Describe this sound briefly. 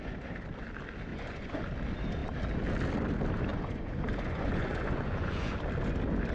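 Mountain bike rolling fast down a dirt trail.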